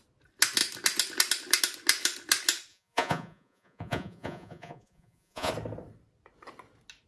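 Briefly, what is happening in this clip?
Rapid runs of sharp mechanical clicks from a hand-held, trigger-operated filling gun being pumped as it pushes ground-meat filling into cannelloni tubes.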